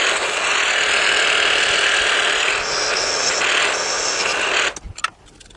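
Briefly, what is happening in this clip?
Milling machine spindle running with a drill bit in its chuck, drilling a quarter-inch clearance hole through a metal plate.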